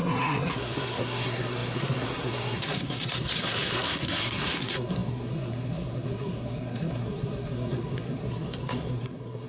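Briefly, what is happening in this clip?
Steady low hum of supermarket refrigerated cases, with scattered knocks and rustles as cartons and packages are handled and set on the shelves.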